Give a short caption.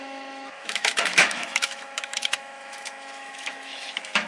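Hydraulic log splitter's motor humming steadily while a round is forced through a multi-way splitting wedge.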